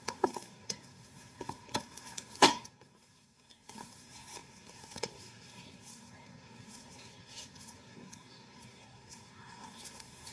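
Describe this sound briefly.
Homemade flour-and-salt clay dough being kneaded by hand in a stainless steel bowl: irregular clicks and knocks of hands and dough against the metal bowl.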